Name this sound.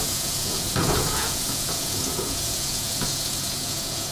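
frying pan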